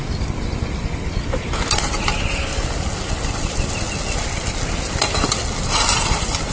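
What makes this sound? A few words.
cricket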